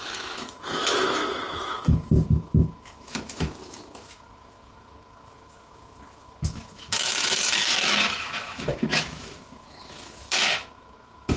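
Small metal screws and kit parts clinking and tapping as they are handled: a quick cluster of light clicks about two seconds in, a longer rattle about seven seconds in, and two sharp clicks near the end.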